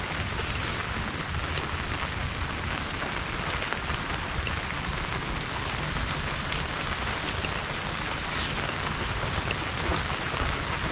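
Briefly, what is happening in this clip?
Steady monsoon rain falling, a constant hiss with many sharp individual drop hits close by.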